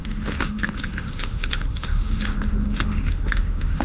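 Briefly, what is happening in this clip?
Shiba Inu biting and chewing a hard bone-shaped Honekko dog treat: crisp crunching clicks.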